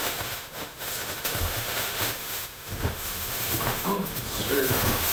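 Tissue paper rustling and crinkling as a present is unwrapped, with a brief voice near the end.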